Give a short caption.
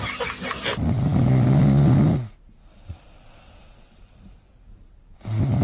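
A dog snoring loudly.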